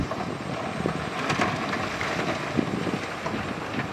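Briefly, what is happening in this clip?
Heavy earthmoving equipment handling rock.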